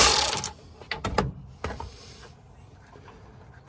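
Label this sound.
power wrench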